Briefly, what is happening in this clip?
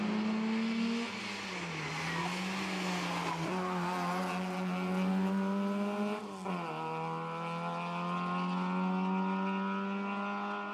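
Rally car engine at hard throttle through a corner.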